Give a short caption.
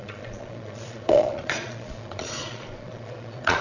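Kitchen utensils clanking.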